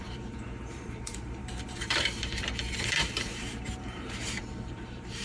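Light handling sounds of a plastic model car chassis being moved about on a paper sheet: a short rustle a little past one and a half seconds in, a sharp plastic click about a second later, then a few faint scratches.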